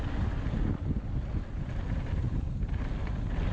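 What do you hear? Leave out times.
Downhill mountain bike riding a dirt trail, heard through a bike- or helmet-mounted action camera: wind buffeting the microphone and tyres rumbling over the dirt, with a few knocks and rattles as the bike hits bumps.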